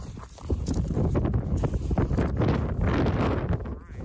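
Wind rumbling on the phone's microphone, with footsteps crunching in snow, louder from about a second in.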